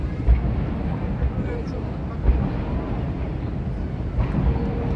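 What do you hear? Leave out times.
A large aerial fireworks display going off in a continuous rumble of booms and crackle.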